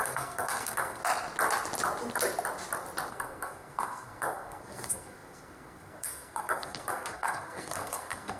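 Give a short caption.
Table tennis ball clicking off rackets and the table in quick rallies.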